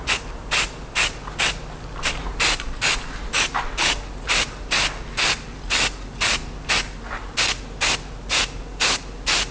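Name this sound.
spray can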